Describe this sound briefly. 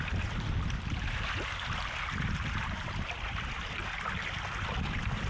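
Wind buffeting the microphone over the steady rush and splash of water along a sailing canoe's hull as it moves through choppy water.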